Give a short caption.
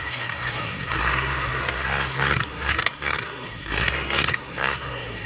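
Sport quad ATV engine revving up and down over and over while stuck in mud, its rear wheels spinning.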